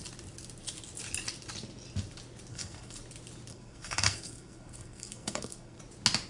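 Hands handling a LiPo battery, strap and carbon-fibre drone frame on a silicone work mat: irregular clicks, taps and rustling, with the sharpest knocks about four and six seconds in.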